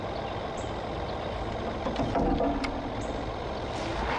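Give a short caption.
Small boat motor running steadily at trolling speed, a constant hum with a faint steady tone. A few short knocks sound over it.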